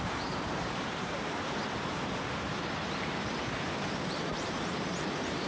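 Steady wind rumbling on the microphone over the wash of small waves breaking on a sandy beach, with a few faint short high chirps now and then.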